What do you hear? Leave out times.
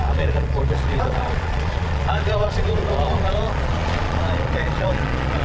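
Motorcycle engine of a sidecar tricycle running steadily while the vehicle is under way, a continuous low hum, with people talking over it.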